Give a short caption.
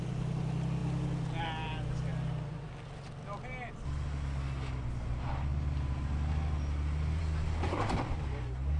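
A lifted Jeep Cherokee XJ's engine is working under load as it crawls over boulders, its revs rising and falling with the throttle.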